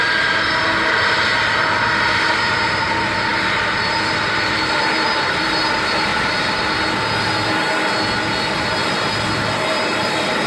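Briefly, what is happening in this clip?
Boeing 747 Dreamlifter's four turbofan engines running at taxi power as the freighter rolls past.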